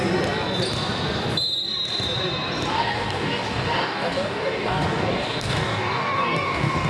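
Many overlapping voices chattering in a large, echoing gymnasium, with a couple of sharp knocks about two seconds and five and a half seconds in.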